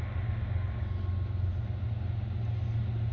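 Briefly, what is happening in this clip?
Union Pacific freight train's diesel locomotives rumbling steadily and slowly building.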